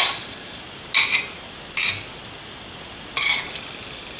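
A spoon tapping against a ceramic plate and dish as white farmer's cheese is dolloped onto pasta: a handful of sharp clinks, about one a second, one of them a quick double tap.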